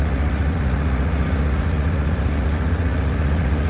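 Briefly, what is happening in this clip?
Large John Deere farm tractor's diesel engine running steadily at close range.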